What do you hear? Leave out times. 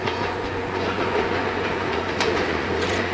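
Diesel train passing at close range.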